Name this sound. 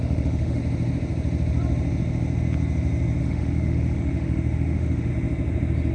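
electric train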